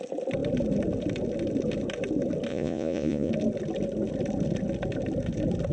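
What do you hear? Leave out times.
Muffled underwater sound picked up by a camera below the surface: a wash of water noise over a steady low drone.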